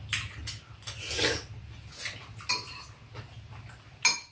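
Metal spoons and chopsticks clinking and scraping against bowls during eating, a scattering of short clicks with one loud ringing clink near the end, over a steady low hum.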